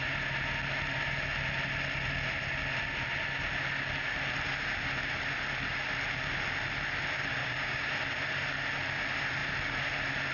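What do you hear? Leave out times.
Helicopter in flight: its turbine engine and rotors give a loud, steady drone with a constant hum, unchanging throughout.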